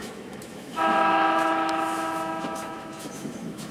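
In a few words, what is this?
train horn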